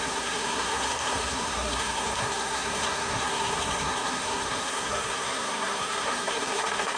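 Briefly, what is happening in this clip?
Cordless drill turning a 2 1/4-inch hole saw in reverse through a fibreglass boat gunwale, run backwards so the fibreglass does not chip, while a shop vacuum nozzle held at the cut runs alongside.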